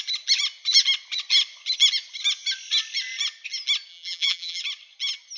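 Black tern calling: a quick series of sharp, high, squeaky notes, about three a second, getting fainter near the end.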